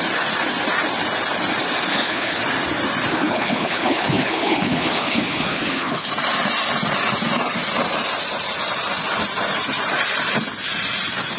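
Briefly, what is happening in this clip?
High-pressure washer lance spraying a steady jet of water onto a car's wheel and lower body panels, rinsing off wash foam: a continuous hiss of spray hitting metal and wet pavement.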